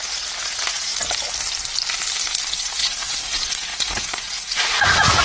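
Slices of pork belly sizzling on a hot electric grill plate: a steady frying hiss with scattered small pops, getting louder and fuller about four and a half seconds in.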